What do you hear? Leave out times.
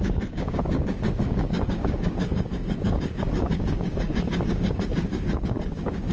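Steam train hauled by GWR 4200-class 2-8-0 tank locomotive No. 4277, heard from an open carriage window: a steady rumble of the carriages running on the rails, with rhythmic clicking of the wheels over the track.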